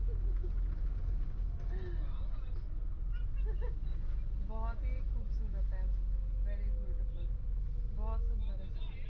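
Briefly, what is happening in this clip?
Open-top double-decker bus in motion: a steady low rumble of the engine and road running, with wind buffeting from the open upper deck. Passengers' voices come and go over it.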